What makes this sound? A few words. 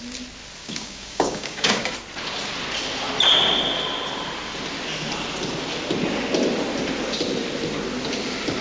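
footsteps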